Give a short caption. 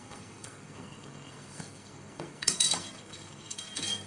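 Fingers mixing and pressing rice on a metal plate: soft scrapes and small taps.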